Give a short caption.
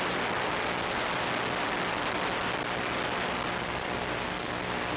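Steady loud hiss of static with a faint low hum.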